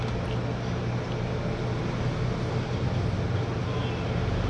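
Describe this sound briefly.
Steady restaurant background: a low hum under a rushing noise, with a few faint light clicks.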